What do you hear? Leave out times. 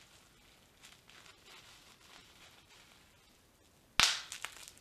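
Bubble wrap twisted in the hands, its bubbles popping with sharp snaps.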